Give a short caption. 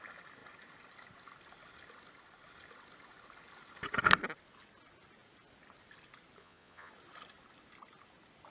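Kayak paddling on a river: soft, uneven splashes and drips of the paddle blades dipping into the water, faint against the low wash of the river.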